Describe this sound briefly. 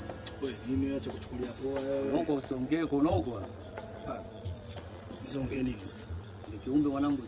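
Night crickets chirring in a continuous, steady high-pitched drone.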